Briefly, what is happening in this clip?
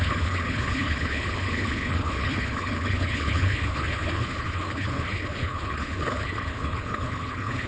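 Suzuki DR650's single-cylinder four-stroke engine running as the motorcycle rolls slowly along.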